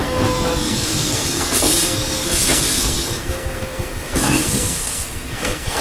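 Compressed air hissing from a Tobu 850-series electric train's air system in three short bursts, about one and a half, two and a half and four and a half seconds in, over the car's low steady rumble.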